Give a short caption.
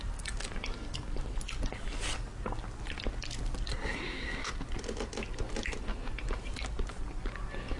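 Close-miked eating of durian flesh through a clip-on microphone: irregular mouth clicks and smacks as bites are taken and chewed.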